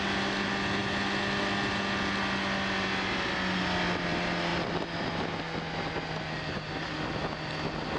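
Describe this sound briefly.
BMW K1200S inline-four motorcycle engine running under way.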